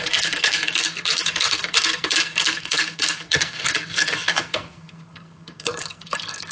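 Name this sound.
whisk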